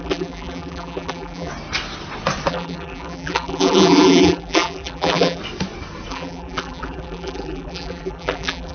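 Eating sounds from a man eating spicy soup with chopsticks: small mouth smacks and clicks, with one loud breathy slurp lasting nearly a second about three and a half seconds in and a couple of shorter ones after it.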